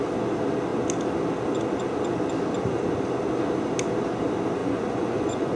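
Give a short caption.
Steady low background noise with a few faint, sharp clicks and two brief runs of faint high ticks.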